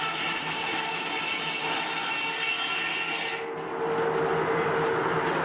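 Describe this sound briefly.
Antique circular sawmill's large blade spinning with a steady ringing whine.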